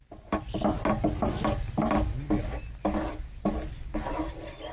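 Wooden spatula stirring thick papaya halwa in a nonstick frying pan: faint, irregular soft knocks and scrapes against the pan.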